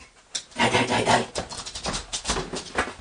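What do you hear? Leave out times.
Bed bug detection dog searching at an open wardrobe drawer: faint scattered rustles.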